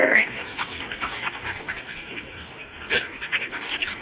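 Rhodesian Ridgeback dogs tussling: a loud dog noise stops about half a second in, then quieter panting and small clicks, with one brief louder sound about three seconds in.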